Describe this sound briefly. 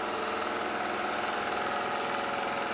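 Two-cylinder belt-drive air compressor, freshly rebuilt with all new parts, running steadily as it pumps the tank back up after some of the air was let out.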